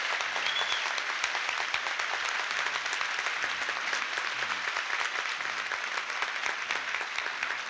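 Audience applauding: many hands clapping in a dense, steady patter that eases off a little near the end.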